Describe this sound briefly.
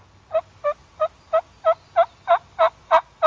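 Wild turkey yelping.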